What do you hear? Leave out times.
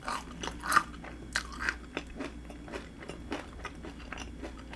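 Bites and chewing of crispy breaded fried shrimp. Crunching comes in several runs of sharp crackles, with quieter chewing between them.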